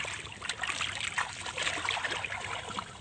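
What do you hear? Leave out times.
Shallow muddy pool water splashing and trickling unevenly as hands grope through it for fish.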